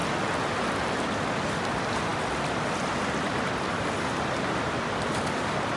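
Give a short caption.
Steady rush of flowing river water, even and unbroken.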